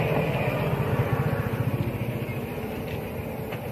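Motor vehicle engine running with a low, rapidly pulsing rumble that dies away after about two seconds, as of a vehicle passing on the road.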